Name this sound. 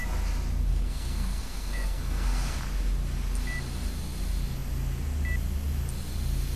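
patient monitor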